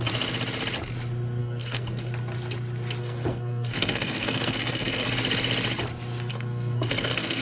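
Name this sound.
sewing machine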